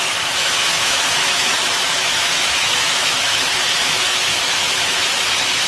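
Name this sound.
frying steak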